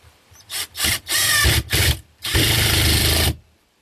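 Cordless drill driving screws through a metal outlet box into a wooden wall stud: a few short bursts, then two longer runs, the last about a second long and stopping abruptly.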